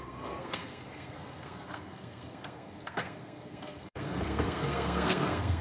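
A few sharp metal clicks and ticks, a couple of seconds apart, as a door handle's square metal rose plate is set against the door and an Allen key is fitted to its grub screw. A low rumble runs under the second half.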